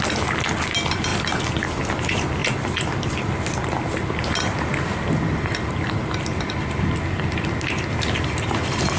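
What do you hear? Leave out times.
A cat and a dog eating raw salmon: faint, irregular chewing and biting clicks.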